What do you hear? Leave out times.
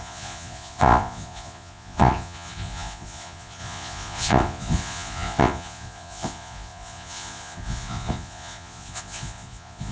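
Pizza dough being kneaded by hand in a glass mixing bowl: soft, low pressing and rustling of the dough, broken by about seven sharp knocks against the bowl at uneven intervals.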